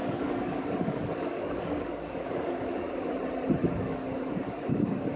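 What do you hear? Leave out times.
ScotRail passenger train moving past at close range: a steady drone with a held hum through most of it, broken by irregular low thumps.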